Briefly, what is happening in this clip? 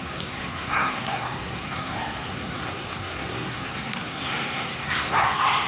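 Garden ambience.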